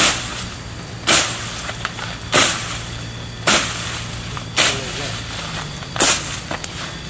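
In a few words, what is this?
hoe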